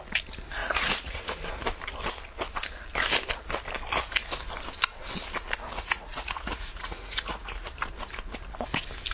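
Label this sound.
chewing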